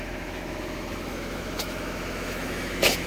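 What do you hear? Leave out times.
Street traffic: a car passes.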